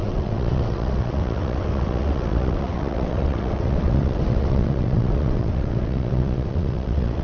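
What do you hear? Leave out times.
Wind buffeting the microphone over a steady wash of breaking surf, with a heavy low rumble throughout.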